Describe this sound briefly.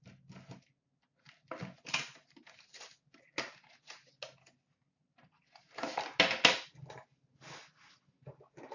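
Cardboard box being opened by hand and a metal card tin slid out of it and set down.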